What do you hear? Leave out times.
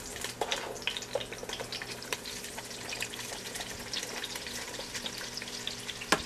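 Onion wedges sizzling in hot oil in the Instant Precision Dutch Oven's pot on its sear setting, with a steady patter of small crackles.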